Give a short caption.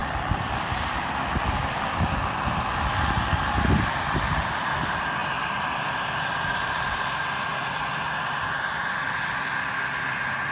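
Large radio-controlled scale model of a BK 117 helicopter in flight: a steady high whine from its power plant over rotor and airflow hiss, the pitch bending slightly as it manoeuvres.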